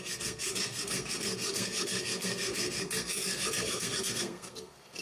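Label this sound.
hacksaw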